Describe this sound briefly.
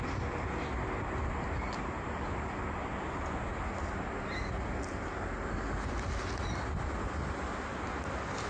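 Steady outdoor background noise with a low rumble and a faint steady hum, with scattered faint small ticks through it.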